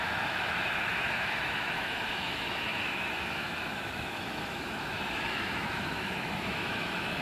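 Airbus A319's twin CFM56 turbofan engines at takeoff thrust as the airliner lifts off and climbs: a steady jet engine noise that holds an even level throughout.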